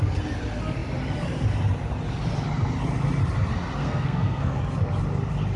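Steady low rumble of city street traffic, cars and heavier vehicles running together with no single one standing out.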